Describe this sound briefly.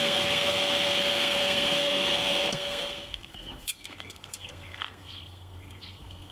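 Red-hot steel axe head quenched in a tin of quenchant.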